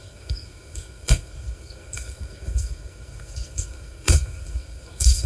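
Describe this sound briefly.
Small sharp plastic clicks and ticks as a black plastic ring is worked into place on a Canon EF 70-200mm f/4 lens body.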